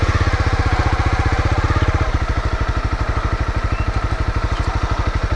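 Single-cylinder motorcycle engine running at low revs as the bike rolls slowly, a steady, even train of rapid firing pulses.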